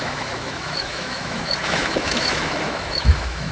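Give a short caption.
Water splashing and sloshing as African elephant bulls wade and play in a waterhole, swelling and easing.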